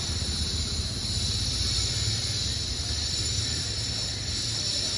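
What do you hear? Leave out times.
Steady urban outdoor noise: a low rumble under a constant hiss.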